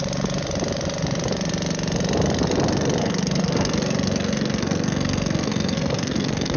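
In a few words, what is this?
transfer pump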